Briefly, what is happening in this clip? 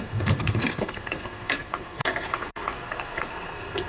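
Ratchet wrench clicking in short, irregular runs as bolts are tightened, with a few sharper metal clicks.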